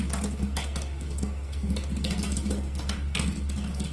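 Typing on a computer keyboard: quick, irregular key clicks, over a low steady hum.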